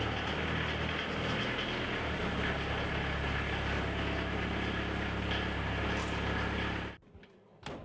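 Volkswagen T3 van engine running steadily with a low, even hum. It cuts off abruptly near the end, followed by a faint thump.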